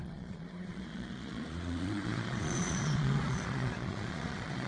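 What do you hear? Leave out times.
Mitsubishi L200 pickup's engine pulling through mud.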